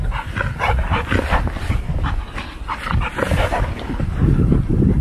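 Two golden retrievers play-wrestling in the snow, making dog vocal noises. The sound grows louder and denser about four seconds in, as they tussle.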